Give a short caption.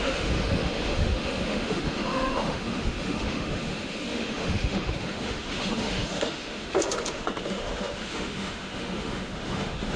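Mountain bike ride on a dirt road.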